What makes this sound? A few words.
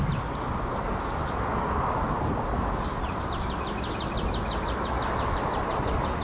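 bird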